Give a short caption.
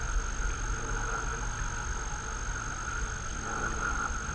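Water lapping against a stand-up paddleboard as it is paddled, with a low wind rumble on the microphone.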